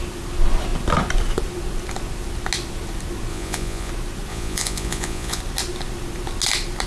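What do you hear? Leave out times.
Fingers picking at and peeling apart a thick cardboard rip card (Upper Deck Ice 'Frozen in Ice') along its perforations.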